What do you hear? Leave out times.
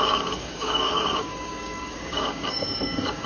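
RB3 FDM 3D printer's stepper motors whining in short stretches at changing pitches as the print head traces the first-layer outline. A steady fan whir runs underneath.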